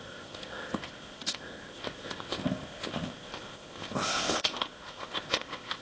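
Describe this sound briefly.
Small metal clicks, taps and knocks of spindle and gear parts being handled and fitted on a small watchmaker's lathe headstock.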